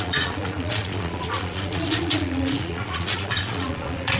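Hand mixing spice-coated pangas fish pieces in a stainless steel bowl: scattered clicks and knocks of the fish and fingers against the metal.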